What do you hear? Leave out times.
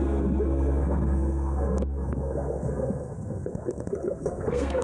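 Muffled underwater water noise picked up by a submerged camera.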